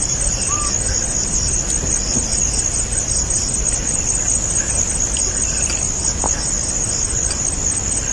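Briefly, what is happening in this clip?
Crickets chirping in a steady, faint, high-pitched trill of rapid pulses that never breaks.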